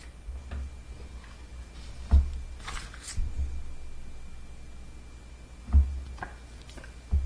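Desk handling noise while writing with a stylus on a drawing tablet: a few dull low thumps and a short scratchy rustle about two and a half seconds in.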